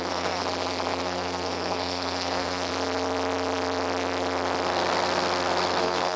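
A steady engine-like hum with a hiss over it, getting a little louder from about four and a half seconds in.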